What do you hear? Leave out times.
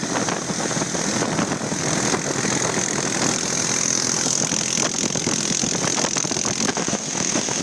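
Snowmobile engine running steadily at speed over lake ice, with a constant hiss.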